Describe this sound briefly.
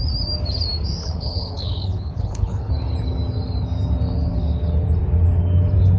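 Small birds chirping and calling again and again over a steady low background rumble.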